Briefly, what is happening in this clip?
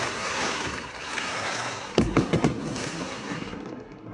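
A close fireworks display.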